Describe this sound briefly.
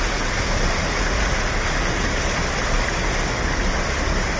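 Loud, steady rush of a muddy river in flood, with a deep rumble underneath.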